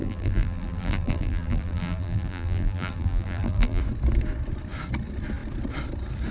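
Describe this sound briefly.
Cyclocross bike being ridden hard over rough ground.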